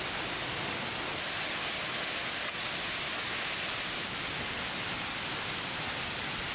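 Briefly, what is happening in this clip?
Steady, loud hiss of even noise with no pitch or rhythm.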